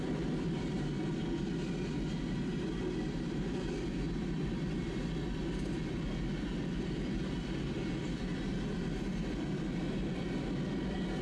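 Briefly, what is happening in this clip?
Freight train's covered hopper cars rolling past steadily, their wheels and trucks rumbling on the rails.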